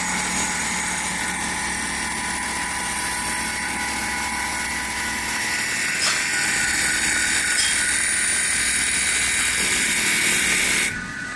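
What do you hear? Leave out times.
CNC wood-turning lathe cutting a spinning wooden blank, a steady machine hum under the hiss and rasp of the cutter shaving wood.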